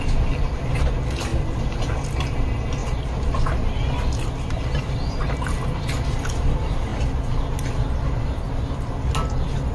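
Soft, squishy handling sounds of a grilled chicken ciabatta sandwich being lifted off a plate and held, with a few small clicks and crackles scattered through, over a steady low hum.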